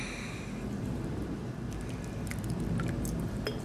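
Metal ladle scooping thick hot chocolate out of a slow cooker's crock and pouring it into a glass jar: soft sloshing and dribbling liquid, with a brief ringing clink at the start and a few light clicks later.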